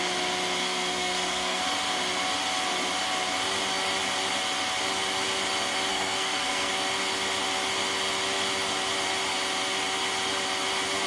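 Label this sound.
blender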